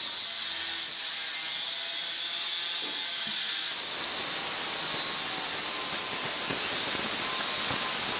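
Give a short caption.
Corded electric drill with a paddle mixer running in a plastic bucket, stirring wall texture compound, with a steady high whine.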